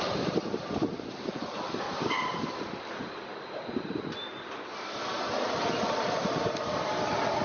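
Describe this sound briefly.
PDQ Tandem RiteTouch automatic car wash running, spraying water over a car in the bay as a steady rushing wash.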